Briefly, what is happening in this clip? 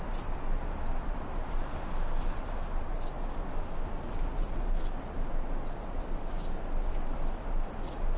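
Insects trilling in steady high tones over gusty wind rumble on the microphone.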